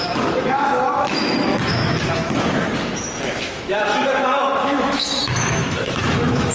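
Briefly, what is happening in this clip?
Basketball game in an echoing gym: a ball bouncing on the court floor and sneakers squeaking in brief high chirps, over continuous indistinct voices of players and onlookers.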